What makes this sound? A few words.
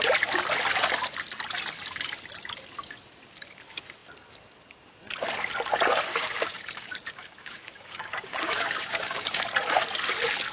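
pouring water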